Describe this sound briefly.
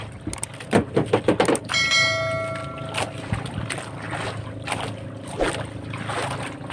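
Outrigger fishing boat's engine running steadily while trolling.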